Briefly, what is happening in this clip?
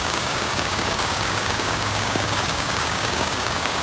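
Steady rain falling.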